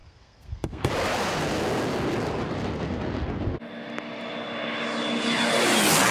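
Two aircraft flying past at speed. First a loud roar starts suddenly about a second in and stops at a cut. Then a second aircraft passes low, its engine drone swelling to a peak about six seconds in and dropping in pitch as it goes by.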